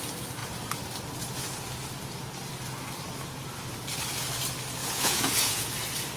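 Outdoor ambience with a steady low hum and scattered faint rustles and clicks. The rustling grows louder about five seconds in.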